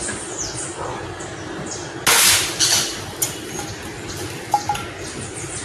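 A 4.5 mm Gamo Big Cat 1250 spring-piston air rifle firing once: a single sharp crack about two seconds in, fading over about half a second, with a few fainter knocks after it. Birds chirp faintly throughout.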